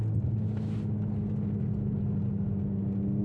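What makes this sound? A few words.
car engine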